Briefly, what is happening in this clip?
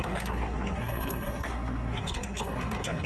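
Kubota mini excavator's diesel engine running steadily while the machine swings, works its boom and travels on its tracks, with frequent clanks and scrapes from the tracks and blade on the gravel.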